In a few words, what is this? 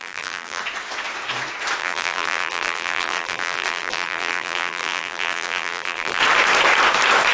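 applause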